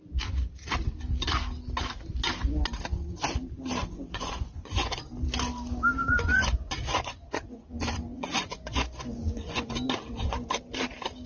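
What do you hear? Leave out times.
Irregular metallic clinks, knocks and scrapes of a digging tool working hard stone and grit.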